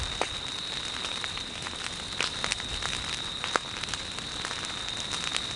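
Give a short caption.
Ferns and brush burning where a lava flow has set them alight: dense, continuous crackling and popping of the vegetation in the flames.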